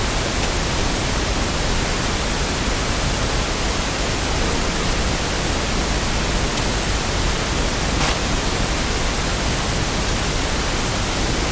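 Steady hiss of background recording noise, with a faint click about eight seconds in.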